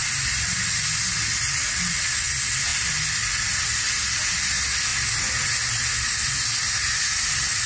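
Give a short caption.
Handheld plasma cutter cutting through 20 mm mild steel plate: a loud, steady hiss of the arc and air jet.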